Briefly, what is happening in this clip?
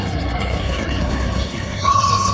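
Tractor diesel engine running steadily, with birds chirping in the background.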